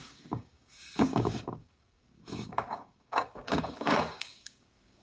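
A metal PEX expansion head being lifted out of its slot in a hard plastic tool case, with several clunks and scrapes of metal on plastic; the loudest comes about three and a half seconds in.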